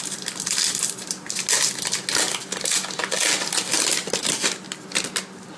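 Foil wrapper of a baseball card pack crinkling and tearing as it is pulled open by hand: a run of sharp crackles that stops near the end.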